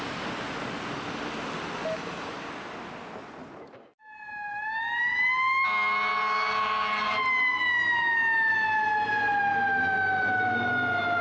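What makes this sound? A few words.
fire engine siren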